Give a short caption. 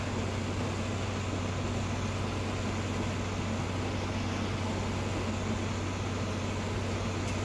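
Tractor engine running steadily under load while pulling a sickle-bar hay mower-conditioner through standing hay, heard from inside the cab as a constant low drone.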